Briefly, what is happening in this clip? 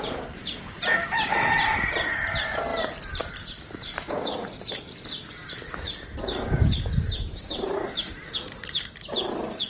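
Farmyard chickens.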